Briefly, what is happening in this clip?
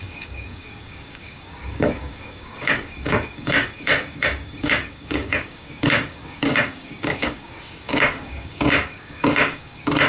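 Small kitchen knife cutting shallots on a round wooden chopping board.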